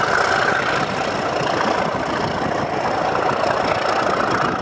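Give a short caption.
Coaches of a slow-moving passenger train rolling round a tight curve, the wheels squealing in thin, high, steady tones that drift slowly lower, over a continuous rumble and clicking of wheels on rail. A Class 37 diesel locomotive at the rear runs past with the coaches.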